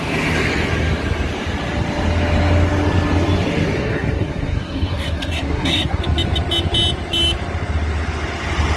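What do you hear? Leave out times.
A procession of farm tractors driving past one after another, their diesel engines running with a low steady drone. Horns toot several times.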